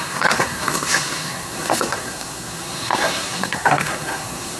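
Plastic push clips popping and a plastic trim panel knocking as a screwdriver pries the panel off the front of a Jeep: a handful of sharp clicks and knocks, a second or so apart.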